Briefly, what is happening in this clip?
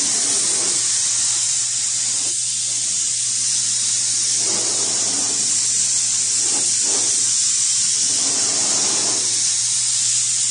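Gravity-feed paint spray gun hissing steadily as compressed air atomises paint onto tractor sheet metal.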